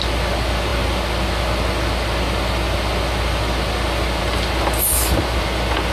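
Nesco vacuum sealer at the end of its cycle, running with a steady hum. About four and a half seconds in comes a short hiss of air and a knock as the vacuum is let go and the lid is opened on a bag that has sealed properly.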